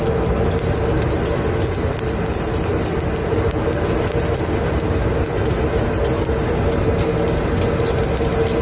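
Steady drone of a ship's machinery, a constant mid-pitched hum over a low rumble, unchanging throughout.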